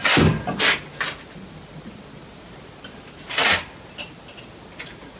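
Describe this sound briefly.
Irregular metal clinks and knocks, some with a short ring, of dumbbell weight plates being handled while a dumbbell is re-loaded.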